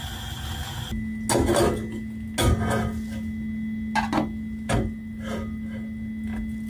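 Metal tongs clinking against a saucepan and a stainless mesh strainer as cooked soba noodles are lifted out of the pot: several short sharp clinks, the loudest two near the start, over a steady low hum.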